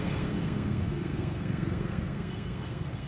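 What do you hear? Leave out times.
Steady low rumble of motorbike engines and street traffic.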